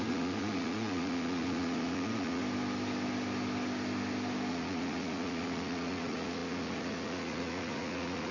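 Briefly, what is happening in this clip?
Steady electric hum with a constant hiss, typical of an aquarium air pump running to drive a sponge filter.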